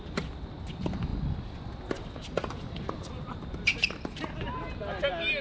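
Tennis ball struck by rackets and bouncing on a hard court during a rally: a series of sharp, irregularly spaced pops. Voices and laughter come in near the end.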